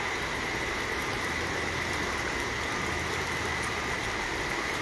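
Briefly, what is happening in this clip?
Steady tropical-storm rain, an even hiss with scattered sharp ticks.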